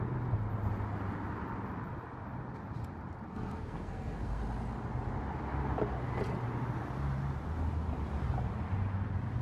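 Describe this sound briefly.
Supercar engines running at low speed in street traffic.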